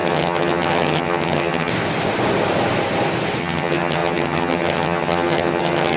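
Steady rain falling on a window, an even noise with no breaks or changes.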